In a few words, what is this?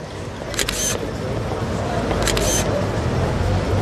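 camera shutter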